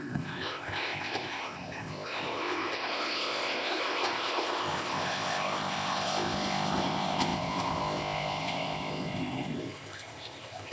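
Sonalika 42 RX tractor's diesel engine running under load as it hauls a trolley heaped with earth up onto a dirt track, growing louder as it comes close and passes by. The engine sound falls away abruptly near the end.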